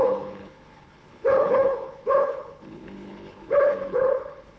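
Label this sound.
dog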